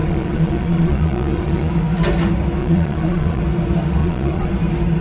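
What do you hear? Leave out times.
A steady low mechanical hum with a few short clicks.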